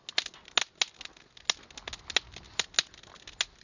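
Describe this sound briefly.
Wood campfire of split kindling crackling as it catches.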